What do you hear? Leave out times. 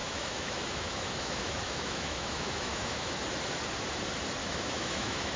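Rain-swollen river in flood pouring over a low dam.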